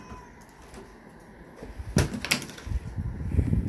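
Two sharp clicks about two seconds in, half a second apart, followed by a low rumble and another knock near the end.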